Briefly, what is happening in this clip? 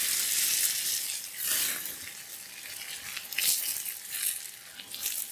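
Meat and red onion sizzling in a cast-iron skillet over a campfire, stirred with a wooden spatula; the hiss swells several times as the food is turned.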